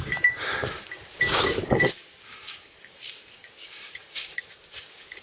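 A hiker's footsteps and heavy breathing on a wet, leaf-covered mountain trail, with a small metal bell clinking at each step. A little over one and a half seconds in, the sound drops to quieter, more distant steps and clinks.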